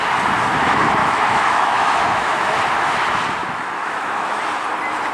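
Twin jet engines of a Boeing 737 airliner at takeoff thrust on its takeoff roll: a steady, loud rushing noise that grows somewhat quieter about three and a half seconds in.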